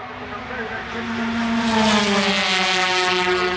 Unnamed Road, Derby, UK - British Motorcycle Grand Prix 2004 ... 125 race(contd) ...
British Motorcycle Grand Prix ... 125 race (contd) ... one point stereo mic to minidisk ...